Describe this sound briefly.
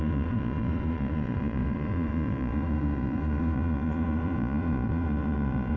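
Airbus A320-200's jet engines heard from inside the cabin over the wing during the climb: a steady drone with a strong low hum and several fixed whining tones above it.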